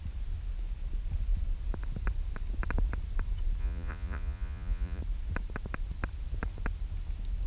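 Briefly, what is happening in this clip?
Low wind rumble buffeting an action camera's microphone during a horseback ride.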